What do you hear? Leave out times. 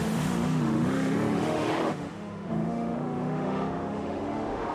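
An engine-swapped Nissan Silvia accelerates away, its engine note rising steadily through the rev range.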